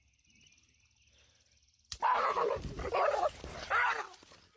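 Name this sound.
dog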